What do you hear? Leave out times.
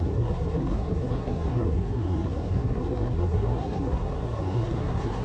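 Steady rumble and rattle of a moving Alishan Forest Railway Chung-Hsing passenger car, heard from inside the car, with occasional light clicks as the wheels run over rail joints.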